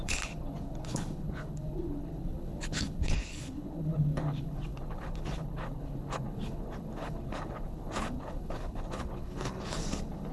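Small clicks and scrapes of a hand working a lighter over a metal dish of melting candle wax, with a sharp click just under half a second in and one much louder click about three and a half seconds in.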